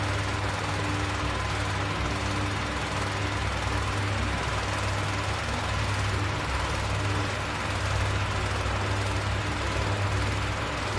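Steady low hum with an even hiss over it: room background noise picked up by a phone's microphone, with no distinct events.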